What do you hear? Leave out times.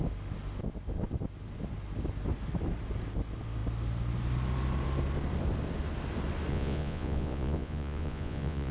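BMW touring motorcycle's engine running at road speed, with heavy wind noise buffeting the onboard microphone.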